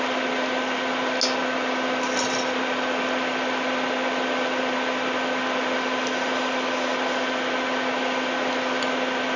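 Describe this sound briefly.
Electric fan running beside a soldering job: a steady whirring hum that does not change.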